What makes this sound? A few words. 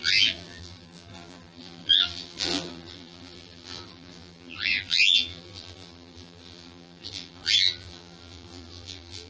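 cockatiel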